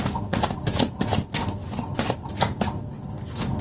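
Deck of tarot cards being shuffled by hand: an irregular run of quick card slaps, about four a second, with a short pause about three seconds in.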